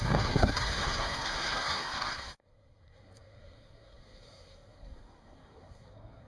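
Wind rushing on the microphone of a camera carried by a skier moving downhill, with skis sliding on snow, cutting off abruptly about two seconds in. A much quieter, steady low hum follows.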